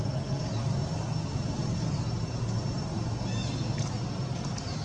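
Steady low outdoor rumble, like distant motor traffic, with a few short, high bird chirps, one of them about three and a half seconds in.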